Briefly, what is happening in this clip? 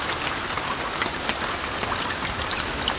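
Steady rain pattering, with many small drop ticks through an even hiss.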